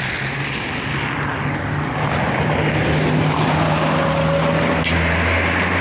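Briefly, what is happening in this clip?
Street traffic: passing car engines over a steady street hum.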